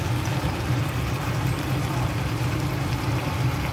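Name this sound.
machine hum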